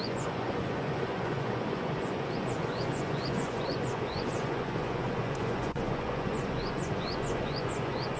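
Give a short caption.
Small mountain stream cascading over rocks: a steady rush of water. A bird calls over it in runs of four to six short rising chirps.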